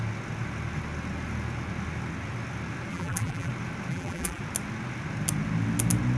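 Bicycle rear cassette being turned by hand, giving about six light, irregular clicks in the second half, over a steady low hum.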